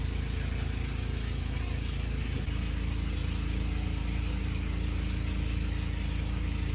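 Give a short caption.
An engine running steadily.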